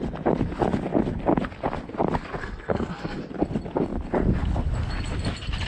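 Running footsteps on snow-covered lake ice, about three steps a second.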